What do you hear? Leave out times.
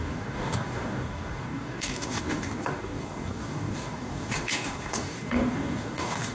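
Blue masking tape being pulled and pressed down along a glider's fuselage nose: scattered small crackles and clicks of tape and handling.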